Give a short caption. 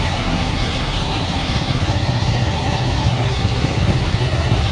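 A 36-inch band sawmill running steadily as its blade saws through a wadang log, a steady low hum under an even hiss.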